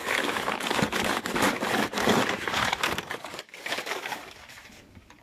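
Packing paper crinkling and rustling as a hand pulls at it inside a leather backpack, busy for about three and a half seconds and then dying away.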